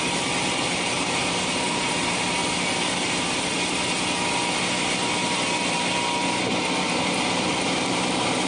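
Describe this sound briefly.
Homemade band sawmill cutting a teak log into boards: the band saw blade runs steadily through the wood under power, a continuous dense whine and hiss.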